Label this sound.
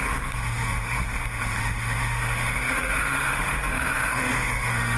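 engine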